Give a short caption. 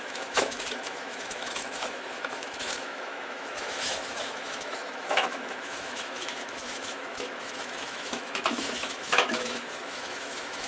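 Cardboard packaging being handled and opened: faint rustling and scraping with scattered sharp clicks.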